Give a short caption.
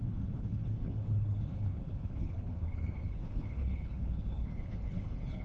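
Interior of an MTR East Rail Line MLR electric train running on the track.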